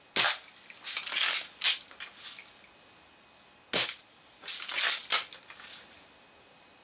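Two shots from a Daisy Red Ryder BB gun, about three and a half seconds apart, each a sharp crack followed by a short run of clicks and rattles.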